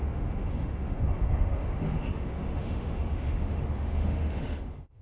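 Wind buffeting the microphone: a loud, uneven low rumble with a hiss above it, cutting off abruptly about five seconds in.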